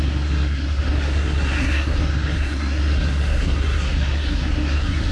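Steady low background hum and rumble with a faint even hiss, holding level with no distinct knocks or events.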